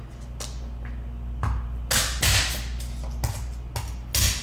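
Garlic cloves being smashed with the flat of a knife blade on a cutting board: several sharp knocks and slaps, the two loudest, with a deep thud, about two seconds in and near the end.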